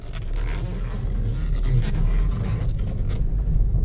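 A 2008 Volkswagen Jetta's engine idling steadily, heard from inside the cabin, with scraping and a few light clicks from the manual gear lever being worked to find reverse.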